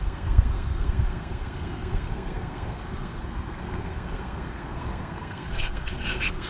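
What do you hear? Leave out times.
Insects chirping in a steady, even high pulse, with wind buffeting the microphone in low gusts.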